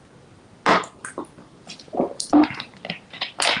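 Thin plastic water bottle crackling as it is handled after a drink: one sharp crackle about a second in, then a few smaller crackles and clicks. A man's voice starts again near the end.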